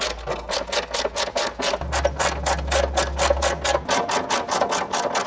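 Ratchet socket wrench with a 12mm socket clicking in a fast, even rhythm, about seven clicks a second, as the bash plate bolts are run in and nipped up.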